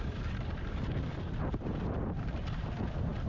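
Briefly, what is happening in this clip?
Skis scraping and chattering over hard, chopped-up snow at speed, under a loud rush of wind on the GoPro's microphone.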